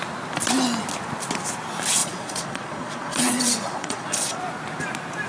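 Tennis rally on a hard court: loud racket-on-ball hits about a second in, about three seconds later and again at the end, each with a short ring of the strings, with fainter hits and ball bounces between them.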